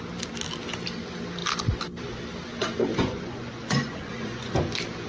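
Raw egg poured into a glass mixing bowl of diced vegetables: a few scattered light taps and soft wet plops over a faint steady hum.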